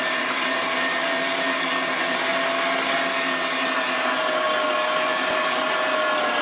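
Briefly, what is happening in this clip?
TS110 electric meat grinder motor running under load while grinding raw meat, a steady whine whose pitch dips a little now and then and recovers as meat is pushed through.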